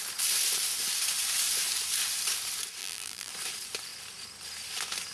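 Rustling of tall field plants being brushed through, with a few small snaps, loudest in the first couple of seconds and then fading. Faint crickets chirr underneath.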